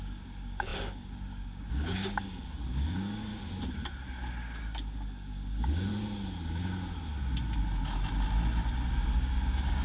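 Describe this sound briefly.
Chevrolet C6 Corvette small-block V8 through a Magnaflow exhaust, heard up close between the tailpipes: it idles, is blipped in a few quick revs.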